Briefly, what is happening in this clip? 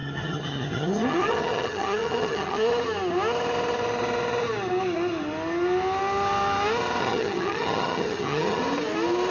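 Stunt motorcycle engines revving hard, pitch repeatedly climbing and falling, with two bikes heard at once.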